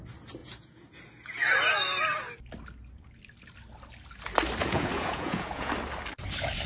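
A short wavering cry, from a voice or an animal, about one and a half seconds in. Then a golden retriever goes into a swimming pool, and water splashes and sloshes from about the middle on.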